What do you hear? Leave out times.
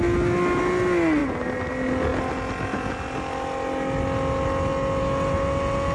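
Infiniti G37x's 3.7-litre V6, fitted with aftermarket intakes and exhaust, pulling at full throttle in a roll race from about 40 mph. The revs climb in three long rising sweeps, and each ends as the revs fall with an upshift.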